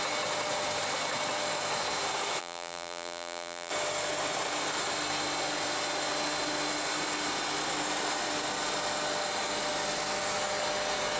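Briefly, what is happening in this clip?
Leadermac LMC 423C four-sided planer running. Its cutter spindles give a steady mechanical noise with a constant high whine.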